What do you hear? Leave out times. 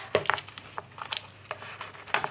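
Thin clear plastic of a Brother MFC ink absorber tray crinkling and crackling as fingers grip and tug at the wet sponge pads inside, in scattered sharp clicks.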